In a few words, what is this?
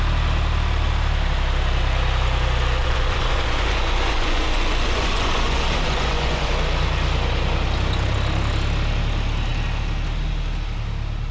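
tractor engine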